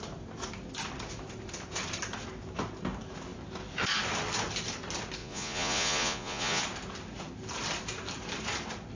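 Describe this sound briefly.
Irregular rustling and crinkling of packaged groceries and the fabric of a Brompton Borough front bag as the groceries are handled, packed and lifted by the shoulder strap.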